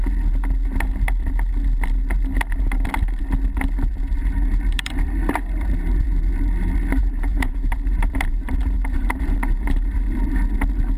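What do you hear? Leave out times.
Mountain bike riding fast over a dirt singletrack: a steady rumble of wind and tyres on the microphone, with frequent sharp rattles and clicks as the bike jolts over bumps.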